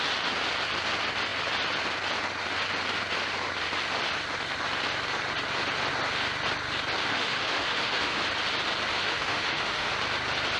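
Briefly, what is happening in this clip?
Steady rushing noise of a vehicle on the move, wind and road noise, swelling and easing gently, with a faint low hum underneath.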